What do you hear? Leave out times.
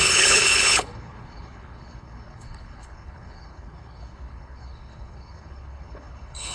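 Cordless drill with a 17/32-inch bit boring through a Jeep's fender sheet metal.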